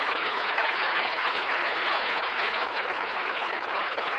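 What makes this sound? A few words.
audience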